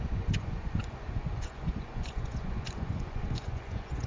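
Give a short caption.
Eating close to the microphone: chewing and wet mouth sounds, with irregular small clicks over a low rumble.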